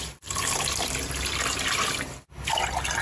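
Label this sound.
pouring water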